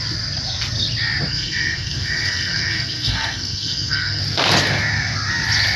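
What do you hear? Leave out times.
Crows cawing repeatedly over a steady high-pitched background drone.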